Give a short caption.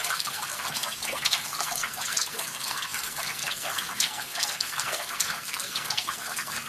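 Water dripping in a cave.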